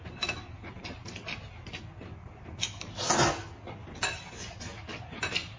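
Eating sounds at a table: chopsticks clicking against a porcelain bowl and plates, and a loud slurp of noodle soup about three and a half seconds in.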